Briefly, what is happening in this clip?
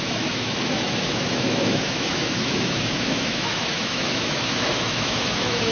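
N-gauge model train running along a layout's track: a steady, even rushing rattle of its wheels rolling over the rails.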